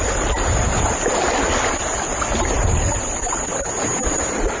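Shallow seawater lapping and trickling over rocks, with a steady low rumble underneath and a few faint clicks.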